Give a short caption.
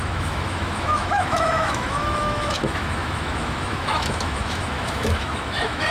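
Hmong black-meat chicken roosters crowing.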